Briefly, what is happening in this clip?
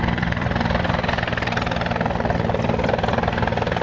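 Helicopter flying: a steady, fast rotor chop and engine noise, with a thin high whine over it.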